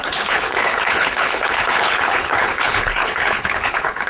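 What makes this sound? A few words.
audience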